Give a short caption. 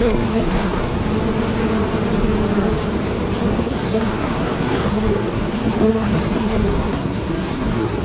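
Many honeybees buzzing in flight at a hive entrance as foragers come and go: a steady, unbroken hum of wingbeats with a low drone and a higher overtone over it.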